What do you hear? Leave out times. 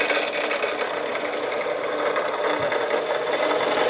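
Bench drill press running steadily as its bit drills a small hole through a wooden pendant held in a machine vise.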